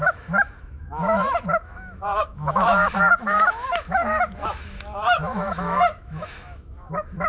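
Canada geese honking and clucking in quick, overlapping calls as a small flock sets up to land.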